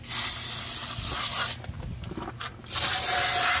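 Aerosol can of throttle body cleaner spraying in two hissing bursts: one of about a second and a half just after the start, and a second starting about three seconds in.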